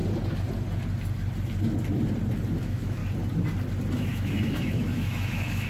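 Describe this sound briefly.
Gale wind buffeting the microphone in a steady deep rumble, over rain and spray beating on a ship's open deck.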